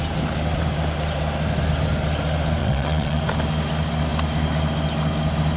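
A Chevrolet Silverado HD pickup's engine idling with a steady low hum.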